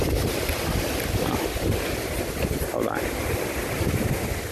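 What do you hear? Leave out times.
Wind buffeting the microphone, a low uneven rumble.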